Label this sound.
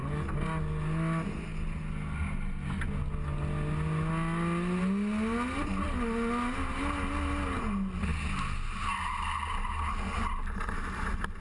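race car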